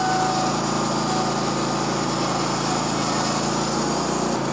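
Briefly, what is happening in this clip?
Wood-Mizer LT15 WIDE portable band sawmill running steadily, its band blade cutting through a small eastern red cedar log.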